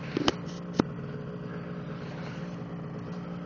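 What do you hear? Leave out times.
Snowmobile engine running steadily at a low, even speed.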